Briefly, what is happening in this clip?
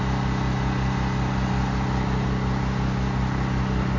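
An engine idling steadily, its even running note unchanged throughout.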